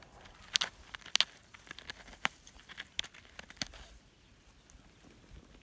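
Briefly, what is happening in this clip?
Short-beaked echidna digging with its snout and claws in dry soil and leaf litter.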